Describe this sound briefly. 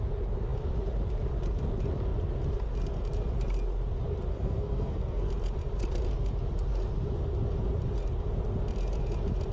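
Wind rushing over the microphone of a GoPro on a moving bicycle, with a steady mid-pitched hum and scattered light rattles.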